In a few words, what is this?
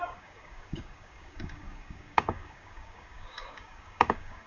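mouse click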